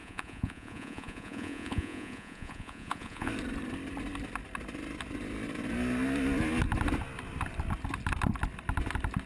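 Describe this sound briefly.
An off-road vehicle's engine being ridden hard, revving up and dropping back over and over, with frequent rattles and knocks from the rough ground.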